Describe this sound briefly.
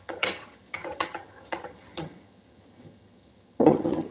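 Kitchen handling: a few separate knocks and clinks of crockery.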